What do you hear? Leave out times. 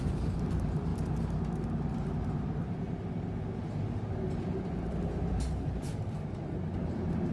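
Isuzu Erga city bus heard from inside the passenger cabin: its 6HK1 inline-six diesel running as the bus drives along, the engine note shifting as it changes speed, over steady tyre and road noise. Now and then a plastic bag rustles close by.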